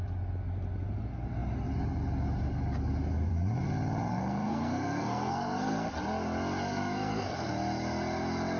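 Modified Ram 1500 TRX pickup's supercharged 6.2-litre V8 running at a steady low rumble, then launching about three seconds in and accelerating hard. Its pitch climbs and drops back at each of about three upshifts.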